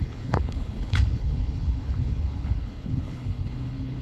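Outdoor wind rumbling on the microphone of a handheld phone camera, with a few short sharp clicks in the first second or so.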